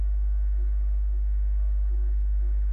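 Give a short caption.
Steady electrical mains hum: a deep, unchanging buzz with many higher overtones, with a few faint clicks now and then.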